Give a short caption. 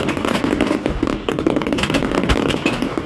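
Fireworks display with many shells and ground effects firing at once: a dense, unbroken run of bangs and crackles.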